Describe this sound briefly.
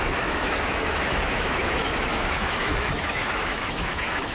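River water rushing steadily through the gaps between the piled stones of an old stone-slab bridge, with the shallow river rippling over rocks alongside.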